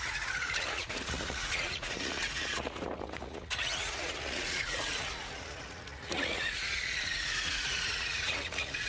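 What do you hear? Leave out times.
Traxxas X-Maxx RC monster truck's electric motor and geared drivetrain whining, the pitch rising and falling as it speeds up and slows down.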